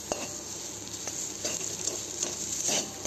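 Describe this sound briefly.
Mashed potato and onion filling frying in a metal pan with a steady sizzle.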